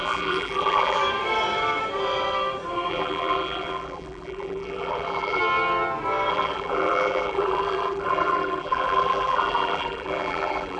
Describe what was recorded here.
Fronleichnamsprozession der Rheinschiffe, Mülheimer Brücke, Köln, 22.Mai.2008, 11:30, Die Schiffe treiben stop & go stromabwärts, mit dem Heck voran, Bug gegen die Strömung. Gebete, Gesänge, Geschütze...